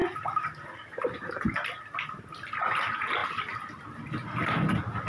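Shallow water splashing and sloshing as snakehead fish thrash in a tank and are grabbed by hand, with one sharp slap about four and a half seconds in.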